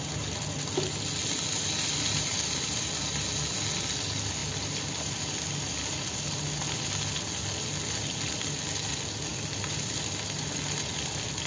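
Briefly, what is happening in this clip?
Eggplant slices sizzling in shallow oil in a steel frying pan, a steady hiss.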